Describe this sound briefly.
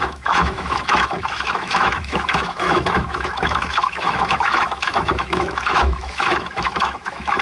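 Water rushing and splashing along the hull of a sailboat under way, with a steady low rumble beneath.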